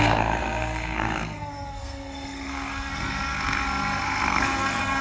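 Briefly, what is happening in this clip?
Banshee 850 radio-controlled model helicopter flying.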